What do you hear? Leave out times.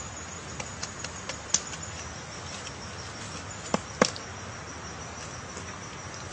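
Pileated woodpecker excavating a hole in a tree trunk: sharp, irregular blows of its bill chiselling into the wood, coming in quick clusters with short pauses.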